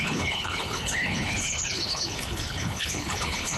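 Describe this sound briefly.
Squirrel chattering: scattered high chirps with a few sharp clicks.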